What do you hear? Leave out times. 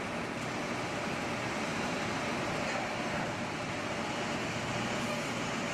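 Heavy diesel machinery running steadily.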